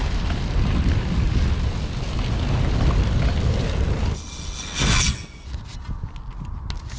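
Wind rumbling on the microphone with tyre noise as a cyclocross bike rides over grass. About four and a half seconds in there is a brief louder rush, and then it goes quieter with scattered small clicks.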